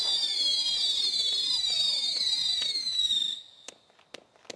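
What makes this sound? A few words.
firework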